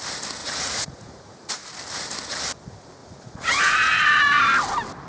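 Several short bursts of rough scraping, rustling noise, then a loud, high-pitched human scream that begins about three seconds in and lasts about a second and a half.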